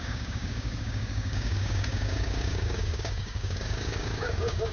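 Trail motorcycle's engine running steadily at low speed as the bike rolls slowly and pulls up, with a haze of wind noise over the helmet-mounted microphone.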